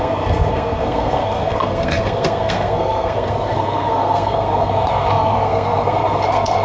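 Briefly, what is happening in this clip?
A steady whirring hiss runs throughout, with scattered light clicks and taps of plastic toy cookware and utensils being handled.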